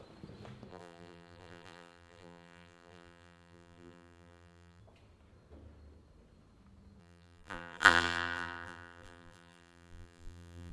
velbert, neviges, marienkirche - velbert, neviges, mariendom
collage of sounds recorded at and in the mariendom-neviges - opening of the main door, walk thru the cathedrale, sounds of people whispering, singing og a choir
project: :resonanzen - neanderland - soundmap nrw: social ambiences/ listen to the people - in & outdoor nearfield recordings, listen to the people